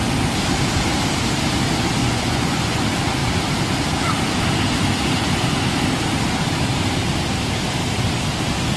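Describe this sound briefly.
Muddy floodwater of a swollen hill stream rushing over rocks, a steady noise of fast-flowing water.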